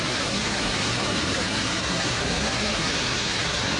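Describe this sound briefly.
Steady, loud rushing noise, even throughout with no distinct events.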